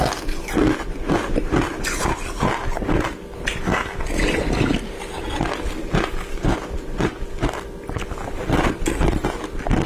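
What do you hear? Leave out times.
Crushed matcha ice being chewed close to the microphone: a steady run of rapid, crisp crunches.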